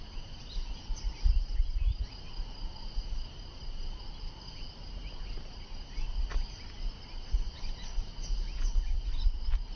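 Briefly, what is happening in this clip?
A steady chorus of insects buzzing in several high, even tones.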